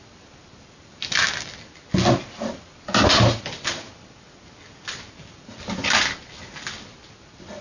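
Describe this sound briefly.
A kitten playing on a laminate floor, scampering, pouncing and knocking into a cardboard box and a small toy: flurries of scrabbling and knocking with short quiet gaps.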